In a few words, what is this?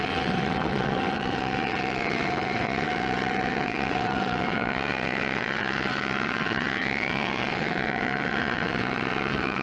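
dirt bike engine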